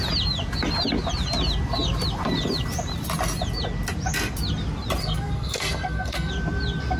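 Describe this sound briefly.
Chickens clucking with chicks peeping in quick repeated high chirps, over a room's background hum, with light clinks of ceramic plates and metal spoons as a table is set.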